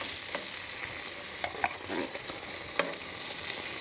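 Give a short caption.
Diced bacon sizzling in a hot cast-iron pan as canned baked beans in tomato sauce are poured in on top.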